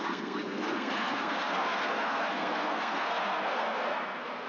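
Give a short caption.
Dassault Falcon 2000EX business jet's twin turbofans passing close on arrival.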